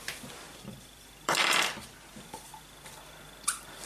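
A plastic PVA glue bottle being opened and handled: faint ticks and knocks, with one loud half-second rasp about one and a half seconds in and a short sharp scrape near the end, as the cap comes off and the bottle is tipped over a plastic tub.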